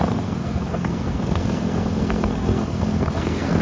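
Dirt bike engine running at steady high revs while the rider holds a wheelie.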